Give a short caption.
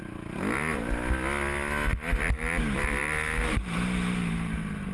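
Motocross dirt bike engine revving up and down repeatedly as it is ridden round the track.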